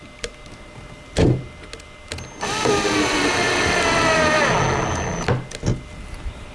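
Cordless drill driving a screw into wood, running for about three seconds with a whine that falls in pitch. A knock about a second before it starts, and a few light clicks after it stops.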